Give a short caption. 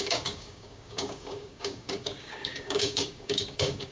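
Irregular clicking and snapping of plastic as DIN-rail circuit breakers are pushed onto the rail and seated in an electrical panel.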